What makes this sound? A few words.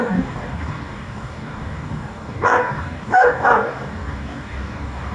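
dog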